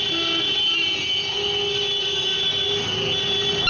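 Busy city street traffic with short vehicle horn toots over a steady high-pitched whine. The sound cuts off suddenly just before the end.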